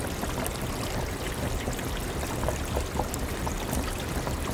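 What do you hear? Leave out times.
Meltwater from the Morteratsch Glacier rushing, in edited sections. First comes a deep rumbling rush.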